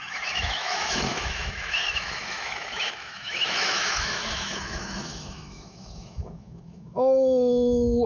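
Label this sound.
RC truck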